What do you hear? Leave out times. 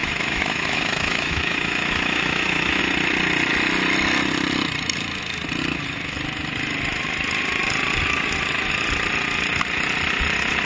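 Racing lawn mower's Briggs & Stratton Vanguard engine running hard at race speed, heard close up from the mower itself, with other racing mowers running nearby.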